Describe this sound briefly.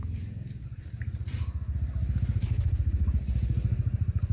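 A small engine running with a low, rapid pulse.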